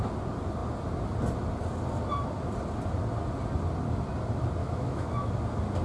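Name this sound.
train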